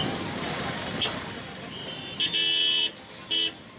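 A vehicle horn honks twice over street noise: a longer blast about two and a half seconds in, then a short one half a second later.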